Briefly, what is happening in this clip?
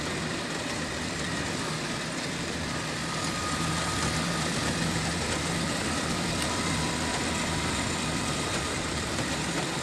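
Kubota DC-70G combine harvester running steadily as it cuts rice, its diesel engine hum joined now and then by a faint machinery whine.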